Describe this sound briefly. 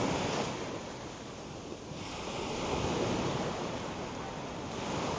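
Small sea waves breaking and washing up the sand at the shoreline.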